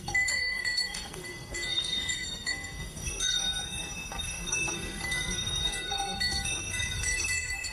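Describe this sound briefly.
Goat bells clanking on a herd of goats on the move, several bells ringing at once.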